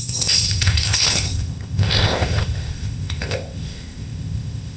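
Sharp metallic clinks of hand tools and hub parts, four in the first second and a half, then a short scraping rustle and a few light ticks, over a steady low hum.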